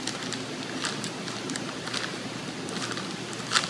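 Plastic bag crinkling in short, irregular crackles as it is twisted shut around a block of clay, with one louder crackle near the end.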